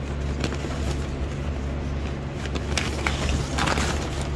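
Tissue-paper wrapping rustling and crinkling as it is pulled off a shipped potted orchid by hand, with a cluster of louder crinkles about three to four seconds in.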